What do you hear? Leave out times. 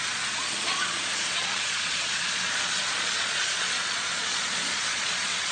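Pet grooming blower dryer blowing a steady, loud hiss of air through its hose and nozzle onto a wet husky puppy's coat.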